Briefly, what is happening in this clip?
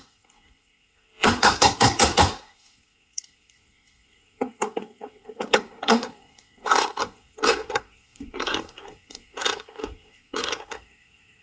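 Hand ratchet clicking as it turns a door striker bolt into a Lincoln Town Car's door pillar.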